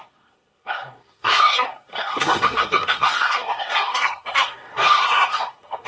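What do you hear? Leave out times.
Chickens clucking and squawking with geese honking among them, many calls overlapping.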